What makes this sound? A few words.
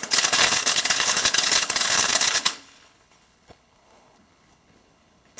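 MIG welder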